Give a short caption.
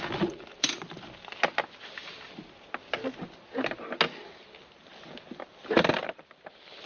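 Irregular sharp taps and knocks close to the microphone over a faint background hiss.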